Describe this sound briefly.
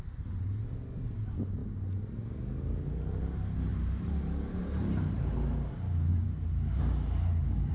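Street traffic: a motor vehicle running close by.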